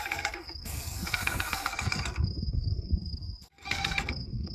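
Paint sprayer spraying in three bursts as the trigger is pulled, each a rapid pulsing buzz, the last one short. A steady high thin tone sounds between the bursts over a low rumble.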